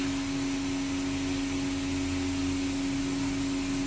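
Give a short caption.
Valve groove grinding machine running steadily: a constant motor hum under a grinding hiss.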